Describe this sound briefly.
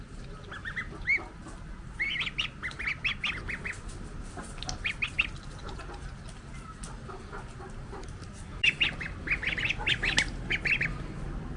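Three-week-old ducklings calling in short, high peeps, often in quick runs.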